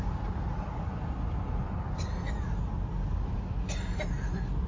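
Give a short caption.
Steady low rumble of a car driving, heard from inside the cabin, with a few light clicks.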